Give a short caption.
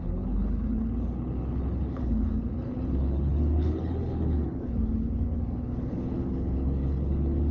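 Onboard a moving ADL Trident double-decker bus with a ZF automatic gearbox: the diesel engine drones loudly as the bus drives along, its pitch rising and falling with acceleration and gear changes. Occasional sharp rattles from the bodywork are heard.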